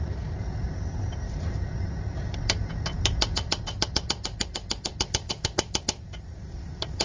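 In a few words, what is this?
hammer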